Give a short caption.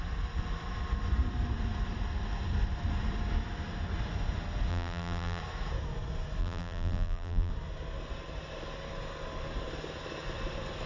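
A Kubota crawler combine harvester's engine running as the machine crawls through mud, an uneven low rumble.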